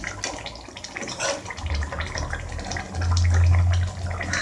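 Thick egg kuruma gravy simmering in a steel pot, with a scatter of small bubbling pops as it reduces down to a gravy. A low hum swells briefly about three seconds in.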